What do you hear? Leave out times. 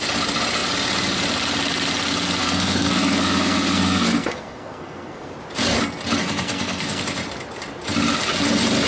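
Sewing machine stitching a seam through layered patchwork fabric in three runs.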